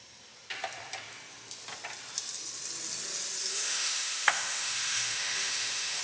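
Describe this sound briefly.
Frozen croissant dough sizzling as it cooks in an electric waffle maker.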